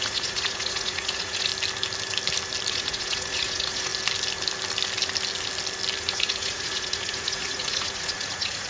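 Batter-coated prawns deep-frying in hot oil in an aluminium kadai: a steady, dense crackle and bubbling.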